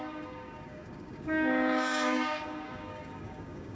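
Multi-note air horn of a GE CW44AC diesel locomotive: the tail of one blast, then a second blast of about a second starting about one and a half seconds in, over steady train noise.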